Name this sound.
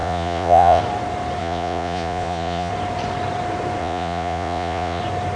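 bird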